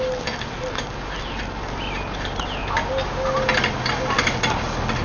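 Light scattered metallic clicks and taps of hand tools working on the exhaust tip while the engine is off, with a few faint short chirps.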